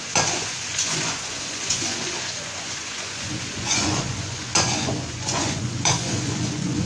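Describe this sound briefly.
A spatula stirring poha (flattened rice) in a metal kadhai over a steady low sizzle.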